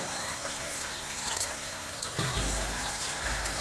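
Steady hiss of rain falling outdoors, with small birds chirping repeatedly and faint bleating from livestock. A low rumble comes in about halfway through.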